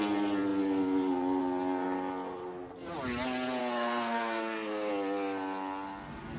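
Suzuki GSX-RR MotoGP bike's inline-four racing engine at high revs, pulling away after passing close by, its note holding steady with a brief dip about two and a half seconds in. Near the end a lower engine note and gusts of wind take over.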